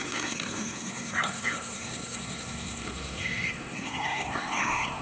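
Outdoor ambience of insects trilling steadily at a high pitch, with birds chirping in short repeated calls that become more frequent from about halfway through.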